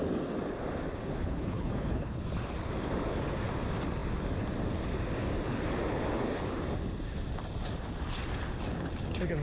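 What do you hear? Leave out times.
Wind buffeting the microphone over the wash of small surf breaking on a sandy beach.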